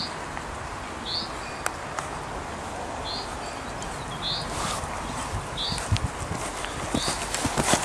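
Hoofbeats of a cantering horse on a sand arena surface, dull thuds that are faint at first and grow clearer and more frequent in the second half as the horse comes closer.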